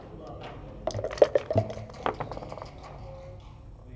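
Backgammon checkers and dice clacking on a wooden board: a quick flurry of clicks about a second in, then one sharper clack a little after two seconds.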